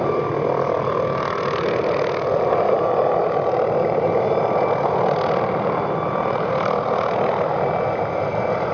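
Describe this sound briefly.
McDonnell Douglas MD520N NOTAR helicopter running in flight while pulling a stringing line overhead.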